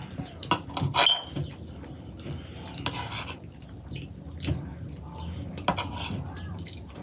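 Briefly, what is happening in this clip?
Close-up eating sounds: chewing of chili cheese fries, with scattered clicks and scrapes of a metal fork against the food and the wooden board.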